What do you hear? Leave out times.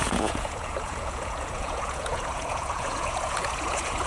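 Raw sewage gushing and bubbling up out of a road manhole.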